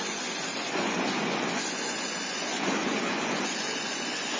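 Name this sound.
bag making machine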